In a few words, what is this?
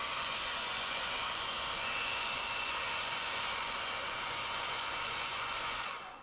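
hair dryer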